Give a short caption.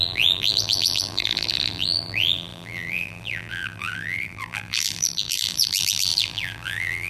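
Long-tailed shrike (cendet) singing loudly: harsh, rasping calls in short bursts separated by pauses.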